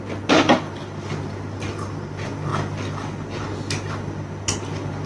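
Two people eating with their hands from plates: scattered small clicks and taps of fingers, food and plates, with one sharp knock about half a second in. A faint steady low hum lies underneath.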